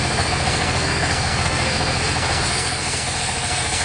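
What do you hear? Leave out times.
A sawmill's engine running steadily with a rapid, even chugging, driving a band saw while a mahogany log is pushed through the blade.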